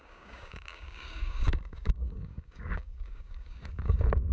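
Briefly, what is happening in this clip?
Skis hissing and scraping over groomed snow on a downhill run, with wind buffeting the microphone.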